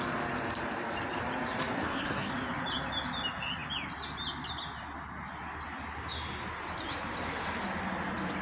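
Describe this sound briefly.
Small birds chirping and twittering, with many short calls throughout, over a steady outdoor background hiss and hum.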